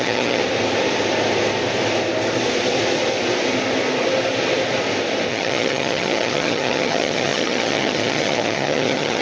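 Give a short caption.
Walk-behind floor sanding machine running steadily as it sands a wooden floor, a loud continuous noise of motor and abrasive on wood.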